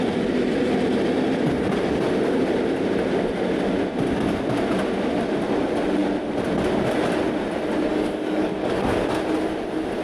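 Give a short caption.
Talgo sleeper train running on the rails, heard from inside the carriage.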